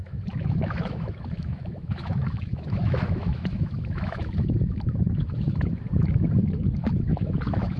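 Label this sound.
kayak paddle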